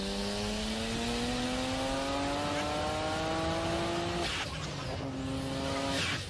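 Vehicle engine accelerating: its pitch climbs steadily for about four seconds, then drops and settles twice, like upshifts through the gears.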